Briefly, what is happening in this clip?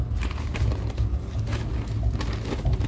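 Sheet of newspaper rustling and crinkling in bursts as it is smoothed flat and folded in half by hand, over a steady low hum.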